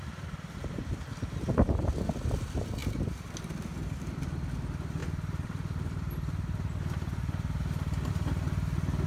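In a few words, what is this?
lawn tractor engine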